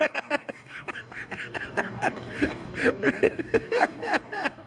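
A person giggling: a quick run of short, high-pitched laughs, each sliding down in pitch, about three or four a second.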